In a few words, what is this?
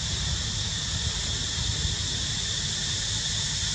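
insects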